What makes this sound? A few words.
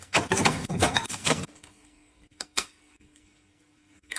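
plastic packaging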